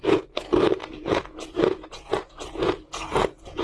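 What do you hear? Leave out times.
Crunching of ice being bitten and chewed: a thin sheet of frozen blue-tinted ice snapping in the teeth, with many sharp cracks in quick succession.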